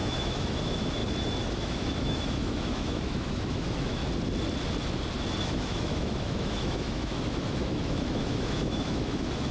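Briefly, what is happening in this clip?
Car driving along a road.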